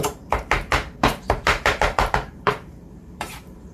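Knife chopping food on a cutting board in quick, even strokes, about six a second. The chopping stops about two and a half seconds in, and one last lighter stroke follows.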